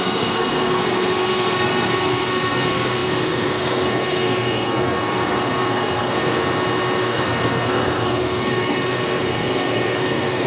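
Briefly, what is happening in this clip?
Solar Saturn 750 kW liquid-fuelled gas turbine generator set running on a load bank: a loud, steady jet-like rush with several high, steady whining tones over it.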